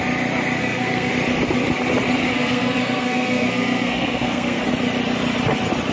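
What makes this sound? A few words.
engine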